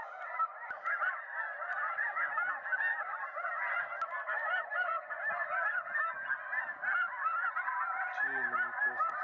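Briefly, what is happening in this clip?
A large flock of waterfowl calling overhead.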